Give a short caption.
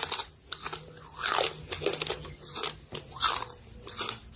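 Close-miked biting and chewing of a small, crispy, orange snack: many sharp crunches at irregular intervals, with softer chewing between them.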